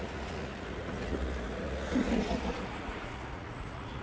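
City bus and street traffic going by at an intersection: a steady low engine rumble that swells for a second or so in the middle.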